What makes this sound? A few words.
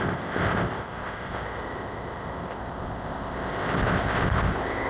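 golf club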